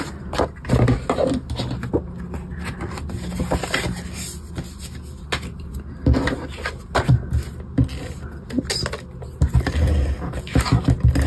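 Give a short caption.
Card stock and paper being handled on a tabletop: scattered rustles, slides and light taps as panels are pressed onto card bases.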